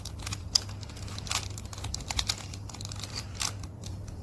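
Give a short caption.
A plastic twisty puzzle cube being turned by hand: irregular clicks and clacks as its pieces snap through their turns, a few of them sharper and louder. A steady low hum runs underneath.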